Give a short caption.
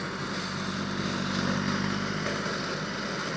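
Compact tractor's diesel engine running under load while driving a tractor-mounted single-row forage harvester that chops standing maize for silage.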